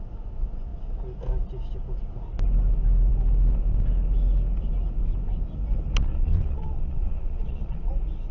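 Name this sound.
car interior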